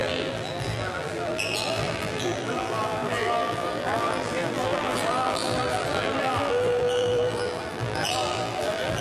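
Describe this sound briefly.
Basketball game in a large gym: a ball bouncing on the hardwood floor amid the talk of players and spectators, echoing in the hall.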